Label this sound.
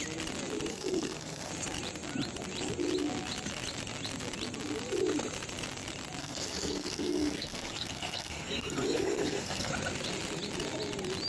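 pigeon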